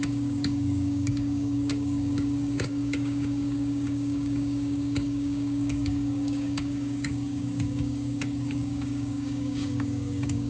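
Socket ratchet clicking in short, irregular bursts of single clicks as the clutch pressure-plate bolts are run down, over a steady low hum.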